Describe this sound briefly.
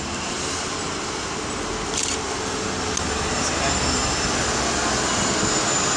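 MTA New York City transit bus driving slowly past close by, its engine running steadily and growing a little louder as it passes.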